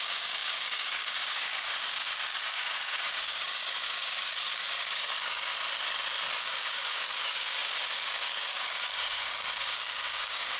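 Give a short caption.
Cordless battery hedge trimmer running continuously, its reciprocating blades buzzing as it cuts shrubs.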